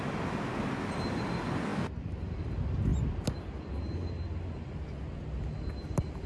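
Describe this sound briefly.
Football kicked on artificial turf.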